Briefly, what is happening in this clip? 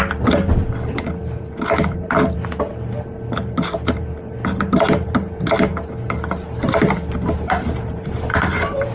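Chef's knife chopping raw potatoes into cubes on a wooden cutting board.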